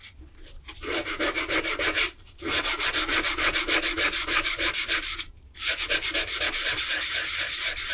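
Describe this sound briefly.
Rotary tool with a small sanding drum running with a steady high whine against a brass eyepiece part, its pitch dipping and wavering under load.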